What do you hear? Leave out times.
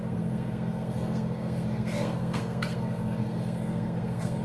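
A steady low hum, with a few faint light clicks as a knife cuts through soft milk cake and touches the steel plate beneath it.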